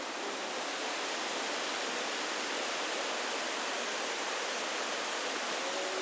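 Rain-swollen flash flood of muddy water pouring down a rocky gorge as a waterfall: a loud, steady rush of water.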